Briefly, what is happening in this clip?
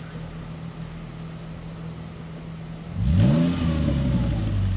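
Ford Mondeo ST220's 3.0-litre V6 running cold and warming up, blipped repeatedly in a series of short rev rises and falls.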